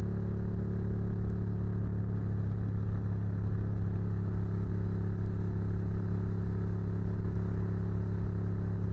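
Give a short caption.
Ducati GT1000's air-cooled V-twin with a Termignoni exhaust, running at a steady cruising speed and heard from close above the exhaust pipes.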